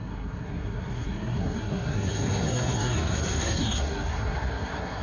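Class 56 diesel-electric locomotive running under power as it approaches and passes close by, its Ruston V16 diesel engine loudest about three seconds in, with a thin high whine over it. Then the wheels of the loaded bogie tank wagons it hauls roll past.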